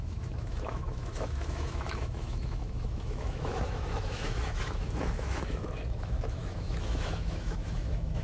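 Close-miked chewing and mouth sounds of a man eating a chaffle breakfast sandwich, over a steady low rumble. A paper napkin is wiped across his mouth in the middle.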